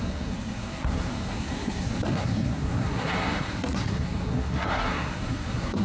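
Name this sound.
fireworks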